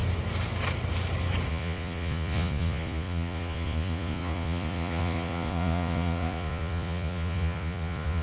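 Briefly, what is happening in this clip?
Outdoor forest ambience: a steady low rumble.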